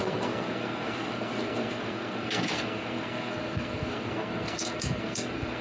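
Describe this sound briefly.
Light clicks and clacks of the hinged wooden front door of a 3D-printer enclosure being opened and hands working on the print bed inside.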